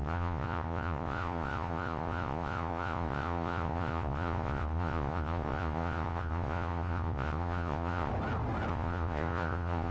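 Police car siren in fast yelp mode, rising and falling about three times a second, over the steady low rumble of a car's engine and tyres on the highway, heard from inside a pursuing patrol car.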